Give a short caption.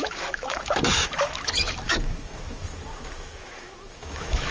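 Water splashing and sloshing around a canoe with a few sharp knocks, in two spells.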